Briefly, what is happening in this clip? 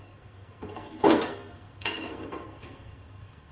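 Metal kitchen tongs clinking against the gas burner's grate and each other as they grip and turn a ginger root over the flame to char it. There are about eight short sharp clinks.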